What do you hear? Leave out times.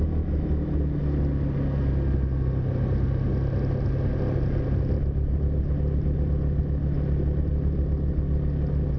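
A car's engine and road noise while driving up a mountain road.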